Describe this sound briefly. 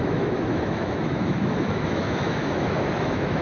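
Wind rushing hard over the microphone of a front-row rider's camera on a Bolliger & Mabillard steel wing coaster at speed.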